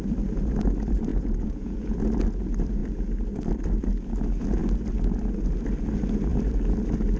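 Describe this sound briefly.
Wind buffeting the microphone and the mountain bike's knobby tyres rolling over a dirt trail: a steady low rumble scattered with small clicks and rattles from the bike and loose gravel.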